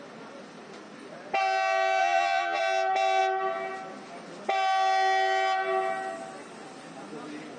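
Multi-tone air horn of an Indian Railways WDG6G diesel locomotive sounding two long blasts of about two seconds each, a chord of several tones. The first starts a second in and the second about four and a half seconds in.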